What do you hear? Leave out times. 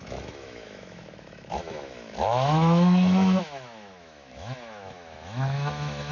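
Two-stroke chainsaw idling.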